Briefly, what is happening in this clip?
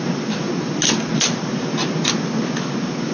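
LEGO bricks clicking and clattering as they are pressed together and picked from a loose pile on a wooden table.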